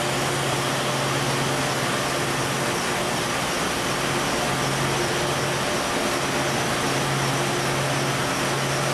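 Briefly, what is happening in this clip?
Steady drone of plastic-bag factory machinery, the film extrusion and winding lines running: a constant hiss with a low hum that fades out and back in a few times.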